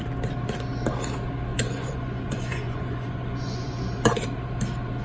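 Metal fork stirring egg and mashed banana batter in a ceramic bowl, the wet mix squelching with irregular light clicks of the fork against the bowl and one sharper knock about four seconds in.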